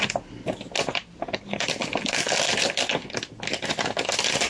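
Clear plastic wrapping being torn and crumpled off a small perfume box: rapid, irregular crackling in quick clusters, busiest around the middle.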